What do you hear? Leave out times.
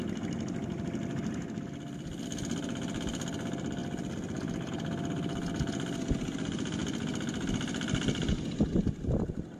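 Diesel engine of a two-wheel walk-behind tractor (power tiller) pulling a loaded trailer, running steadily while driving, with the sound swelling louder a few times.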